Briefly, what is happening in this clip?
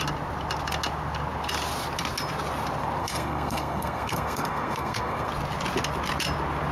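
Irregular clicks and light metallic jingling of strap buckles and snap-hook clips as nylon webbing straps are threaded and pulled through, over a faint steady low hum.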